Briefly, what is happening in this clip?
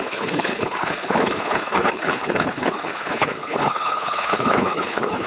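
Army Gazelle helicopter's turboshaft engine and rotor running on the ground with a high steady turbine whine that rises slightly in pitch.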